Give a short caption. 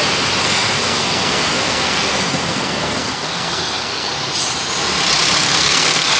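Diesel city buses running at close range.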